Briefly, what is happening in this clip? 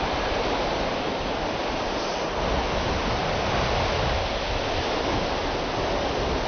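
Sea waves washing onto a beach in a steady rush, with wind buffeting the microphone.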